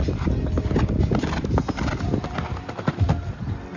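Hoofbeats of a horse cantering on a sand arena surface: a run of short, irregular thuds.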